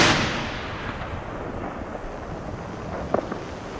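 Homemade 3-inch aerial firework ball shell bursting: one loud bang that echoes away over about a second. A small sharp pop follows about three seconds later.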